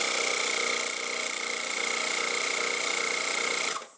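12 V portable car tyre air compressor running, a steady buzzing motor-and-piston noise with a high whine, that cuts off suddenly about four seconds in. It is pumping against its hose outlet held shut by a finger, drawing more current as the pressure builds.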